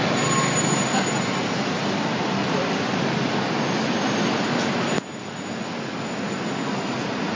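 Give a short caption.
Steady background traffic noise, an even rumble and hiss.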